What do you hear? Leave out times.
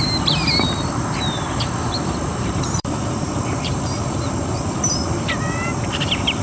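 Assorted wild bird chirps and short whistled calls over a steady, high-pitched insect drone.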